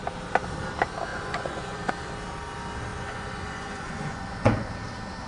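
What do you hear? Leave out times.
Muffled, steady underwater rumble as picked up through a camera's waterproof housing.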